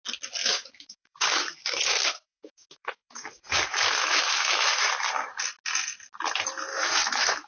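Dry crunching and crinkling, as of something being crumpled or torn by hand, in four spells. The longest lasts about two seconds and starts sharply just past the middle; the last ends shortly before the end.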